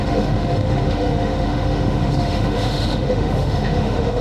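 Singapore MRT train running at speed, heard from inside the carriage: a steady rumble of the wheels on the track with a constant motor hum. A few faint high squeaks come through around the middle.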